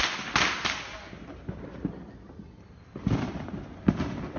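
Fireworks going off: a loud bang with a burst of crackling in the first second, then a deeper boom about three seconds in and another sharp bang a second later.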